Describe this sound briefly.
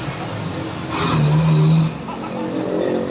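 Road traffic going past close by.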